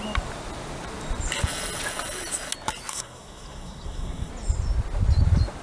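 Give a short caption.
European robin singing: a few thin, high whistled notes that slide up and down, spaced out rather than in a dense run.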